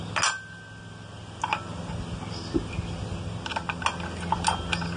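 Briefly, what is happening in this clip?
Small metal clicks and clinks from the blade-mounting parts of a STIHL FS 490 C-EM brushcutter being fitted by hand: the metal thrust collar is seated over the three-tooth steel blade and turned on the drive shaft.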